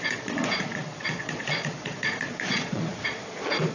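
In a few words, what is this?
knife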